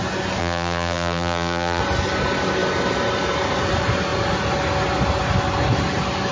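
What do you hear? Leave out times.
Toyota Corolla Altis 1.6-litre Dual VVT-i four-cylinder engine idling steadily, getting gradually louder.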